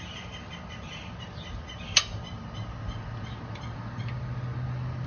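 Hand ratchet and socket working a front suspension bolt: faint quick ratchet clicks, with one sharp metallic click about two seconds in.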